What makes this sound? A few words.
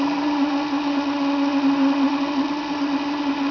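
electric motor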